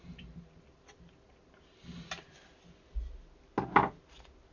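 Handling noise from a 3D-printed plastic excavator cabin turned in the hand: faint rubbing and light clicks, a low thud, then a louder sharp knock near the end before the sound cuts off.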